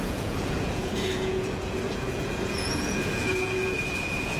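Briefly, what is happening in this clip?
Long freight train of mixed cars rolling around a curve, its steel wheels squealing against the rail in long, high-pitched tones that come and go over the steady rumble of the cars.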